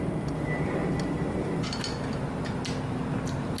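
A glass straw lightly clinking against a drinking glass of iced coffee a few times, faint, over a low steady room hum.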